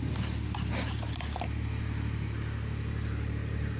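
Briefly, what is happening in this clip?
Massey Ferguson 231 tractor's diesel engine running steadily in the distance, a low drone.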